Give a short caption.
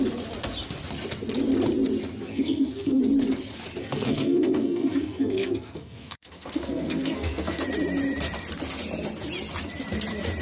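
American fantail pigeons cooing in repeated low bouts, the cooing of a puffed-up male displaying to a hen.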